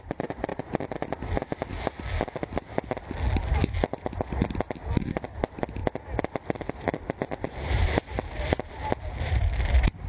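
Fireworks going off: a fast, irregular crackle of many small pops, with a few louder bangs among them.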